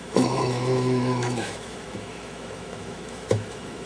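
A man's low closed-mouth "mmm" held at one pitch for about a second, then a single light click near the end.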